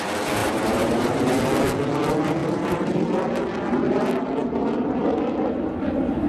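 F-15 fighter's twin turbofan engines, loud and steady as the jet passes overhead and pulls up into a climb. The pitch sweeps as it goes by, and the high hiss fades from about halfway as it draws away.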